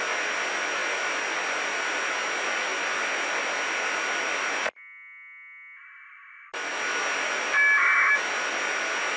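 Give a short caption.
Receiver static hiss from an RTL2832 SDR dongle tuned to the 145.825 MHz APRS channel.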